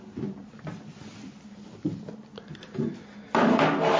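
Handling of a metal tin box: a few faint clicks, then a sudden louder knock and rattle about three and a half seconds in as the tin is moved over the table.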